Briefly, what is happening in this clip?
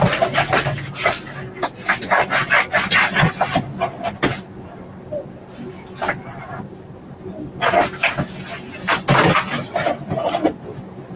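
Small scissors snipping through a printed vinyl sheet by hand, in several runs of quick cuts separated by pauses, with the sheet crackling as it is turned.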